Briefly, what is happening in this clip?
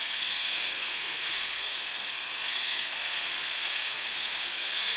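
Steam locomotive starting slowly away with its cylinder drain cocks open.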